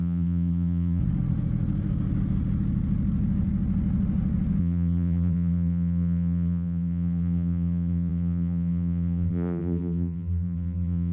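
Mercedes-Benz SLS AMG's 6.2-litre V8 running at steady revs as the car drives past. About nine seconds in, the sound changes to a lower, deeper rumble from the exhaust.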